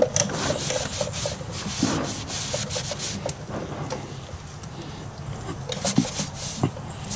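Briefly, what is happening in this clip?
A cloth rag wiping and scrubbing grease off the underside of a car's wheel well and suspension, in repeated scratchy rubbing strokes that come in clusters.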